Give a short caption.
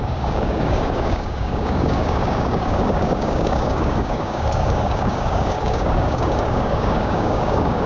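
Wind rushing over the microphone of a camera mounted outside a moving vehicle, steady and loud, over the low rumble of the vehicle on the road.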